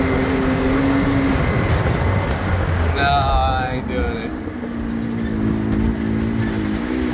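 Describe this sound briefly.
Side-by-side UTV engine running steadily over the rumble of tyres on a dirt trail.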